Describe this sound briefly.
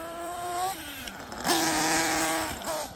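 Glow-fuel nitro engine of a Kyosho Inferno NEO ST 3.0 1/8-scale RC truggy being driven, its pitch rising and falling with the throttle.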